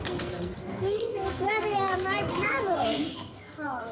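Young children's voices, several at once, with some long drawn-out notes, fading near the end.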